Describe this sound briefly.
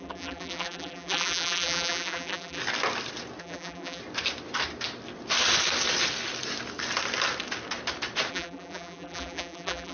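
Hands scooping and pressing a coarse orchid potting mix of bark chips and small pebbles in an aluminium foil tray, making irregular crunching and rustling.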